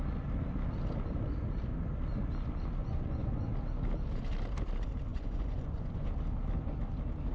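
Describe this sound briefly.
Steady wind rumble on the microphone of a moving bicycle, mixed with street traffic.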